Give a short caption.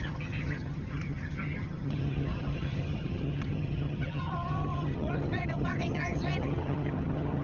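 Heavy wind buffeting on an action camera's microphone as it moves along with a BMX rider: a loud, steady rumble.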